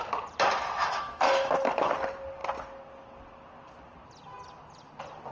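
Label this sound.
skateboard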